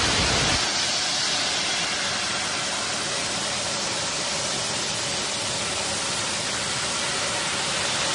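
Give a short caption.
Fiber laser cutter cutting 3 mm aluminium sheet with nitrogen assist gas: a loud, steady hiss of high-pressure gas jetting from the cutting head.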